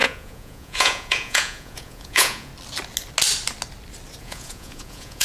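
Upper and lower receivers of a Freedom Ordnance FX9 pistol being fitted back together and handled during reassembly: a series of sharp metal clicks and clacks, with a last sharp click near the end.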